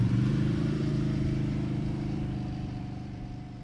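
All-terrain vehicle (four-wheeler) engine passing close by and driving away, running at a steady pitch, loudest at the start and fading as it moves off.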